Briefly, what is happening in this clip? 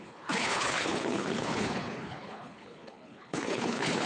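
Aerial fireworks display.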